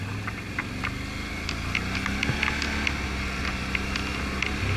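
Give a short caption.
Quad bike (ATV) engine running at low speed.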